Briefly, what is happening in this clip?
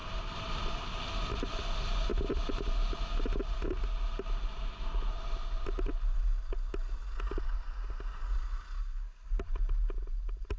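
Wind buffeting the microphone of a camera carried by a moving skier, with skis scraping over groomed snow.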